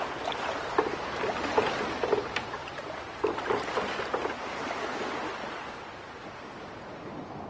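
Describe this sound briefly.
Sea water washing and splashing, with many small splashes.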